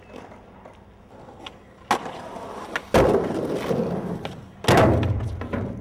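Skateboard on concrete: a sharp pop about one and a half seconds in, then a loud impact and a long rumbling scrape of wheels and trucks. A second loud impact about four and a half seconds in is followed by the wheels rolling away and fading out.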